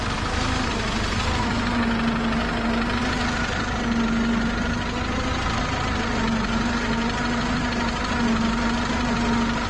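Tractor engine running steadily while the tractor drives along, a constant hum whose pitch wavers only slightly.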